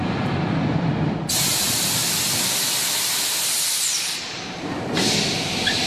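Compressed air hissing hard from a freight wagon's air-brake hose as the wagons are uncoupled: the brake line venting. It comes in two bursts, one of about three seconds and then a shorter one after a brief pause, after a low rumble of rail wagons rolling.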